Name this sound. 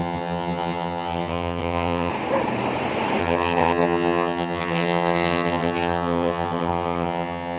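traffic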